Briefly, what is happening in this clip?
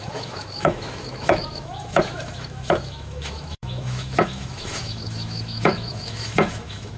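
Kitchen knife chopping cucumber on a thick wooden chopping block.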